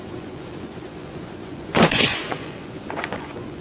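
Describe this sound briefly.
Axiom slingshot with TheraBand flat bands being shot at a box target.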